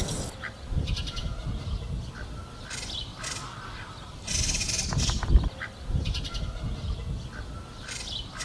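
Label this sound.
running water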